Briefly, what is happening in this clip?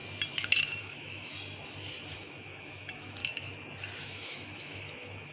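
A metal fork clinking against glass while mango cubes are lifted from a glass bowl and set on top of shakes in stemmed glasses.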